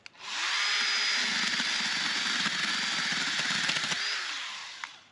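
Small battery-powered chainsaw spinning up, cutting into brush for a few seconds with a rougher, crackling sound under the motor's steady whine, then winding down.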